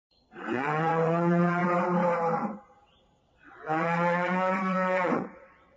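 Cattle mooing: two long, loud moos, the first about two seconds long, the second a little shorter, with a short pause between them.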